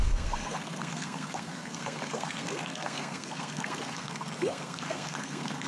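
River water running over a shallow riffle: a steady rushing with scattered small ticks. A low rumble fades out in the first half-second.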